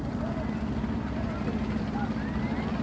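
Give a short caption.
A cargo trawler's inboard engine running steadily under way, a low, even drone with a rushing splash of water from the bow wave.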